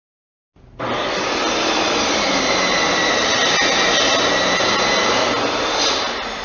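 Electric power saw making an angled crosscut through a wooden framing stud. It starts abruptly about half a second in, its whine rising as the motor spins up, runs steadily, then the pitch falls near the end before the sound cuts off suddenly.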